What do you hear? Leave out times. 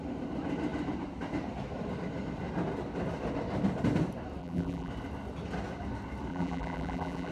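Running noise inside a moving electric train.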